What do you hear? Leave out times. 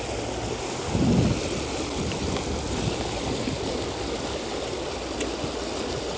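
Fast creek water rushing over a small drop in a concrete channel, a steady rush of white water.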